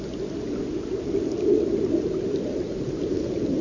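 Shallow seasonal stream flowing over matted grass, a steady, low, even rush of moving water.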